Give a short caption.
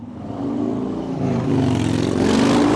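Road traffic.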